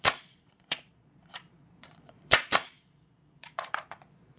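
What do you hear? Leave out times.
Arrow PT18G 18-gauge pneumatic brad nailer, fitted with an inline air-tool oiler, firing brads into a strip of wood.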